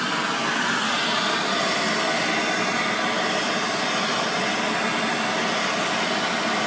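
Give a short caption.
Handheld gas blowtorch burning with a steady hiss as its flame heats a mercury retort's pot to drive mercury out of a gold amalgam.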